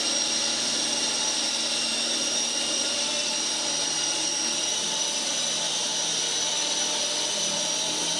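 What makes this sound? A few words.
RC helicopter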